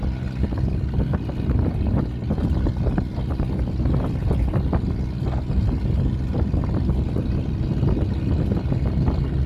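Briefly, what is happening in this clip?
Motor vehicle engine pulling away.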